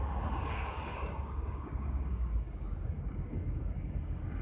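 Steady low rumble of engine and road noise inside the cab of a GAZ Gazelle van driving along a road.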